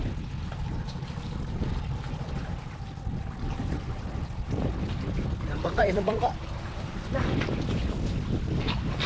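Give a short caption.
Wind blowing over the microphone.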